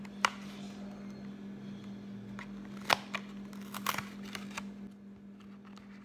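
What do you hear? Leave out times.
Paperboard curry box being torn open by hand along its perforated flap: a series of sharp snaps and tearing crackles.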